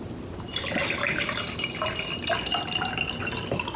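Water poured from a plastic pitcher into a glass mason jar, a faint trickle with small splashes that starts just under a second in.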